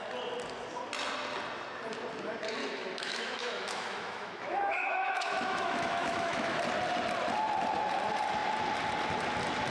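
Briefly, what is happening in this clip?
Ball hockey game sounds: indistinct players' voices, with sticks and the ball knocking on the floor and boards.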